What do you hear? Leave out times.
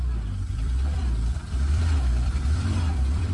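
1948 Dodge Power Wagon's flathead straight-six engine, heard from inside the cab while the truck is driven.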